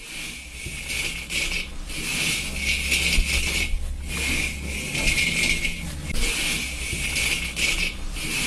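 Hands working tea leaves in a hot firing wok (pan-firing Huangshan Maofeng): a dry rustling scrape with a hiss, coming in repeated strokes over a steady low hum. It starts after a moment of silence.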